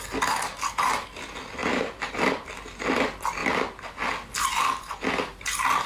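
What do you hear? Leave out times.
Close-up crunching of clear ice being bitten and chewed, a rapid, irregular run of sharp cracks and crunches throughout. Ice chunks knock against a cut-down plastic bottle as they are picked out.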